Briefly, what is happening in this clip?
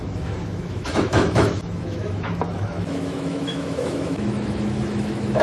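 Kitchen handling noises from food preparation: a few knocks and rustles.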